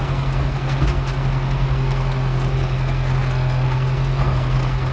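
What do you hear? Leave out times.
Tractor engine running steadily under throttle, heard from the operator's seat in the cab.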